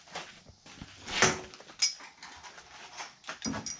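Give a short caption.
Irregular knocks, rattles and scrapes of metal as the blower motor and its mounting bracket are handled inside a furnace's sheet-metal blower compartment.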